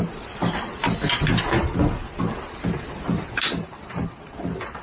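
Light clicks and taps of small parts being handled as the headlight motor's cover is opened, with a short hiss about three and a half seconds in, over a faint regular pulsing about twice a second.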